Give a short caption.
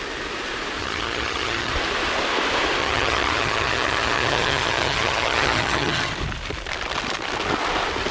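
Feed oats pouring from a 50-pound paper sack onto a pile of oats.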